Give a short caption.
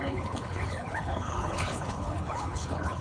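Indistinct voices of people in the background, with short high yips and whimpers from a dog.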